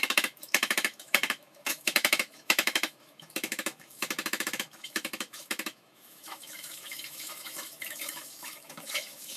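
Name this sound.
kitchen tap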